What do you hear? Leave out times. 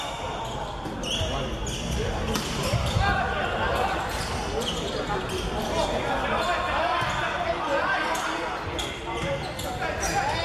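Volleyball rally in a sports hall: sharp slaps of hands hitting the ball, sneakers squeaking on the court floor, and players calling out, all echoing in the hall.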